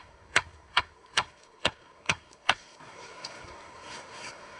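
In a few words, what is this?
hatchet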